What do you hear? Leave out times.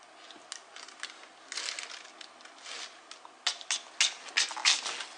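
Handling noise.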